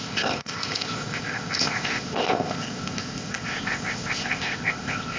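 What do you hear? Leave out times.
Metal spoon clinking against a metal bowl and the rim of a clay mortar as ingredients are spooned in: a handful of sharp clinks.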